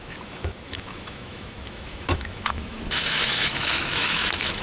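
Breakfast handling at a camp stove: an egg cracked on the rim of a pan at the start and a few sharp knocks of utensils. From about three seconds in comes a crackling rustle as crisp bacon strips are moved onto paper plates, ending in a sharp knock.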